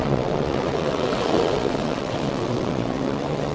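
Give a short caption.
Wind buffeting an outdoor microphone over the wash of harbour water, rising and falling gently, with a faint low steady hum beneath that fits boat engines.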